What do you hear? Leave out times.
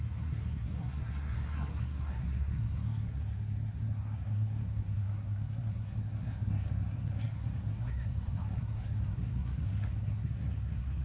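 Ford RS Cosworth cars with turbocharged four-cylinder engines running at low speed as they file past one after another.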